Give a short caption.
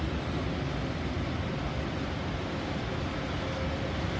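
Locomotive-hauled passenger carriages rolling past along the platform: a steady rumble of wheels on rail with a faint, even hum.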